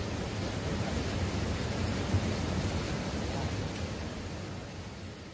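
Steady rushing noise of river water, with wind buffeting the microphone; it fades gradually near the end.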